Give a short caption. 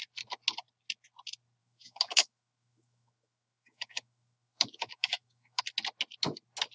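Computer keyboard being typed on in irregular bursts of keystrokes with short pauses, as a command line is keyed in.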